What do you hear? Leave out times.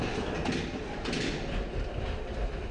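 Matterhorn Bobsleds roller-coaster sled running along its steel track: a loud, steady rumble with irregular clacks from the wheels.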